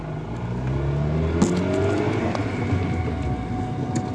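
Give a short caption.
Car heard from the driver's footwell.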